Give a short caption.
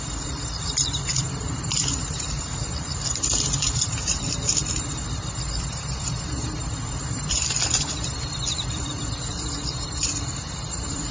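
Evening insect chorus trilling steadily at a high pitch without a break. Scattered through it are a few small clicks and knocks.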